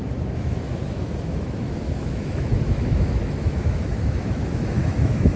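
Wind rumbling on the microphone over running vehicle engines as a car stuck in beach sand is pulled free, with surf behind.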